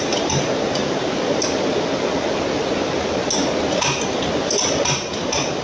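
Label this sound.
computer mouse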